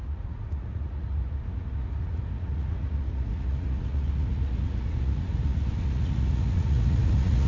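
CSX GE C40-8W (Dash 8-40CW) diesel-electric locomotive approaching at the head of a freight train, its 16-cylinder diesel making a low, steady rumble that grows louder as it nears.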